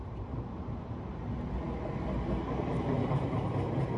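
Pram wheels rolling and rattling over paving stones in a dense, steady rumble that grows a little louder toward the end.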